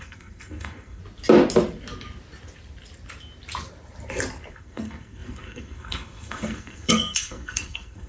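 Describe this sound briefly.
Table eating sounds: spoons and chopsticks tapping and scraping ceramic bowls, with soup being slurped from a spoon.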